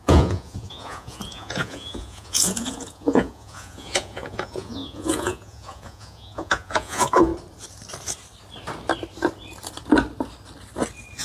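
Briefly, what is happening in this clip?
A Ryobi cordless drill-driver run in short bursts, backing the cover bolts out of a Tuff Torq K46 hydrostatic transaxle casing.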